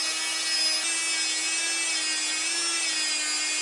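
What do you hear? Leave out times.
Handheld rotary tool spinning a small polishing wheel against the steel ball peen of a hammer head: a steady high motor whine with a rubbing grind as the ball face is polished.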